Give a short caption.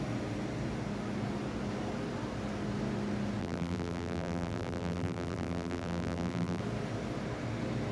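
MTR M-Train electric multiple unit running as it pulls away from the platform, heard from inside the car: a steady rumble of running noise with a low hum.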